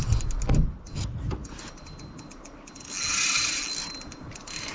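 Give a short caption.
Fishing reel ratcheting in short spells while a hooked fish is played and reeled in. Several dull thumps come between the spells.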